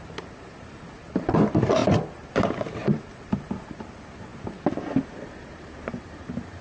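Handling noise from a boxed figure and its packaging: a cluster of knocks and rustles about one and a half seconds in, followed by scattered lighter clicks.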